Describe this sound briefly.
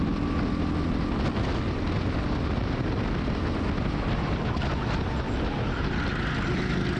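Onboard sound of a Honda-engined racing kart at speed. The engine note rises and falls several times as the driver goes on and off the throttle through the corners. A steady low rumble and a few brief knocks run under it.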